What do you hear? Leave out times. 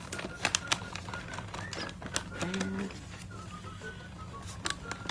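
Hands crafting on a tabletop: a glue stick rubbed and tapped on paper cut-outs and paper eyeballs pressed onto a paper bag, making many scattered sharp clicks and taps with light paper crinkling.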